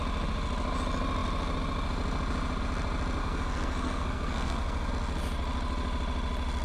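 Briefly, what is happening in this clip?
Honda NC700X's parallel-twin engine running as the motorcycle rides off through town traffic, heard muffled from a microphone inside a closed jacket pocket.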